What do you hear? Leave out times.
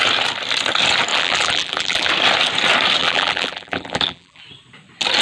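A hand stirring a basin of wet cockles and sea snails, the shells clattering and grinding against each other in three long bouts with quieter pauses between.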